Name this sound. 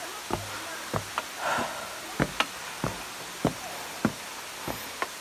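footsteps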